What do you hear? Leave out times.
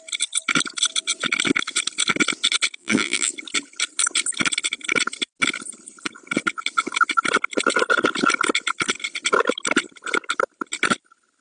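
Blue tit scratching and rustling inside a wooden nest box, shuffling the moss nest material, with many quick, irregular scratches and taps.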